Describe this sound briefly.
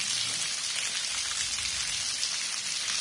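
Water dripping and trickling from a cave ceiling onto wet rock: a dense, steady patter of many drops, like rain.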